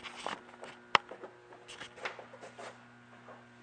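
Room tone with a steady low hum, and scattered light clicks and knocks over the first three seconds, the sharpest a little over a second in.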